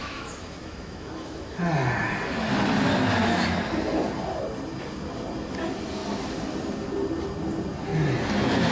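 Voices of a group of people, rising in two stretches: one starting about one and a half seconds in and another near the end.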